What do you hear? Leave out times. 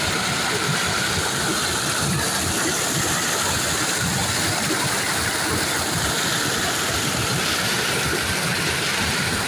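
Small stream of water gushing over rocks while a plastic jerrycan is held in the flow and filled.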